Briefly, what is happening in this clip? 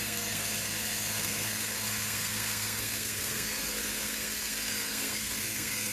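Pulse motor with a 3D-printed aluminum rotor spinning fast on its bearings, driven by its coils at 7 volts: a steady whir with a steady low hum under it.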